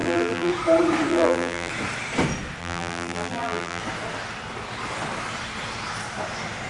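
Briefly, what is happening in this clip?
1/10-scale 2WD electric RC buggies with 17.5-turn brushless motors racing on a dirt track: a steady whine and hiss that swells and fades as the cars pass.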